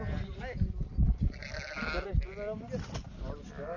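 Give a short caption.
Sheep and goats of a herd bleating, several separate wavering bleats over a low rumble and scattered knocks.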